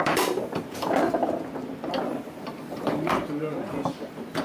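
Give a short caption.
Foosball table in play: irregular sharp knocks as the hard ball is struck by the men and hits the table, with the rods clacking, over background chatter.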